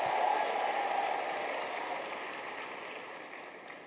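Congregation applauding, the clapping fading away steadily.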